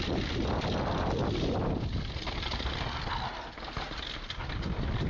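Mountain bike running fast down a dirt forest trail: wind rushing over the camera microphone, tyres on loose dirt, and the bike rattling over the bumps, a noise from a loose cassette.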